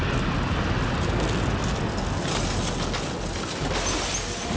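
A 31-storey reinforced-concrete tower collapsing in an explosive implosion: a dense, steady rumble of falling concrete and debris as the dust cloud engulfs the spot, harsher about two and a half seconds in and again near the end.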